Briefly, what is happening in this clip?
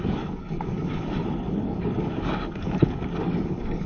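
Mountain bike ridden fast down a dirt trail: a steady rush of wind over the helmet-camera microphone and tyre noise on dirt, with the bike rattling and knocking over bumps.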